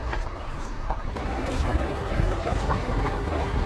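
Steady rushing of river water flowing, with a couple of faint short chirps.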